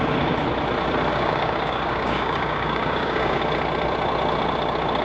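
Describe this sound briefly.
Heavy vehicle engine, likely the truck being loaded, idling steadily with a constant hum.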